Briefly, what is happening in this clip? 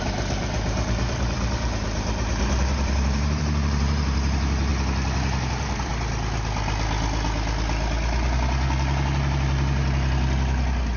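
Engine of a homemade logging truck running steadily under load.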